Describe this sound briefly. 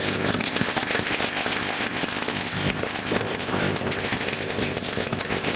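Steady rush of wind and road noise from a vehicle moving along a wet road, with no distinct engine note standing out.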